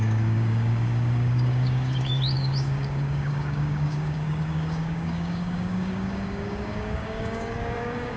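A low engine drone, steady in tone, that slowly rises in pitch and fades. A bird chirps briefly about two and a half seconds in.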